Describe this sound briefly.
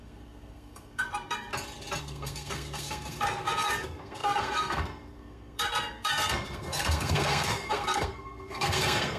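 Cast-iron sizzling plates scraping, squeaking and clinking against the wire oven rack as they are pulled out with a plate gripper.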